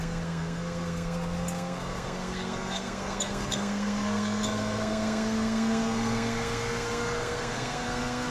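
Peugeot 106 XSi rally car's four-cylinder engine heard from inside the cabin, pulling hard under load, its pitch climbing slowly as the car accelerates along the stage.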